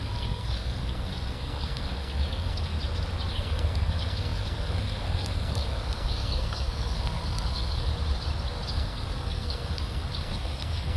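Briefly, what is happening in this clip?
Outdoor background: birds chirping in the distance over a steady low rumble.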